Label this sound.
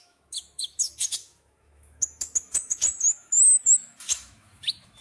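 sunbird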